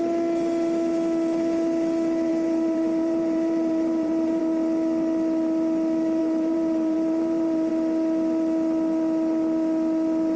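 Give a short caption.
Cessna 172N's four-cylinder Lycoming engine and propeller droning in cruise flight, a loud steady hum over wind noise rushing past the camera.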